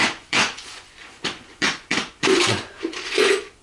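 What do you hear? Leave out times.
Metal jigsaw blades being handled and unpacked, clinking and rattling against each other in a string of irregular sharp clicks.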